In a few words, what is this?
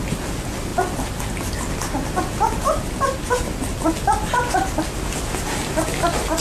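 puppy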